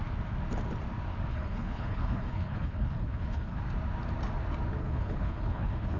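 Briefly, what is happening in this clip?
Wind rushing over the microphone and road noise from a road bike riding at speed in a group.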